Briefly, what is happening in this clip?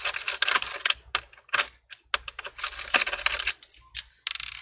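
Phillips screwdriver backing screws out of a plastic laptop bottom case: a rapid run of small clicks and taps from the driver tip and gloved fingers on the plastic.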